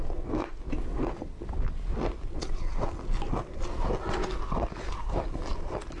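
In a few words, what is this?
ice chewing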